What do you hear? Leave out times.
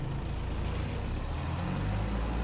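Isuzu NPR 115 six-wheel truck's diesel engine working hard as the truck reverses through soft sandy soil without a low-range gear.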